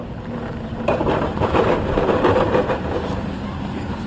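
Wheelchair jolting over broken, potholed pavement: a sharp knock about a second in, then a rattling clatter for a couple of seconds as it rolls over the rough surface, over a faint steady hum.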